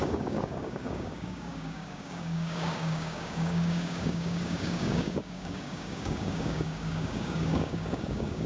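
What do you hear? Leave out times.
Car moving slowly, heard from inside: a steady low rumble of engine and tyres.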